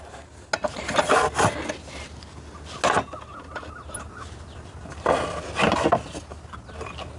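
A thin wooden board is slid and set down over an upturned electric hand cutter, with wood rubbing and scraping on wood. There is a sharp knock about two and a half seconds in and another bout of handling around six seconds. The cutter is not running.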